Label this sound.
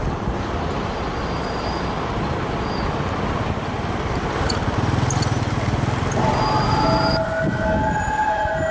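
siren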